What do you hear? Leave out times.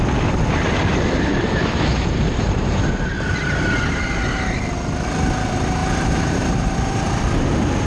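Go-kart engine running at speed on a track, its pitch rising along the straights and dropping back into the corners, over a steady loud rushing noise.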